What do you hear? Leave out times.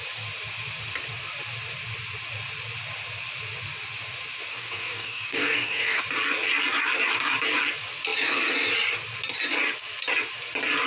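Chopped onion sizzling in oil in an aluminium pressure cooker.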